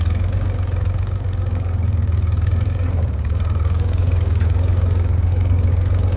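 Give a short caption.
1944 Willys jeep's four-cylinder flathead engine running as the jeep drives up a dirt trail.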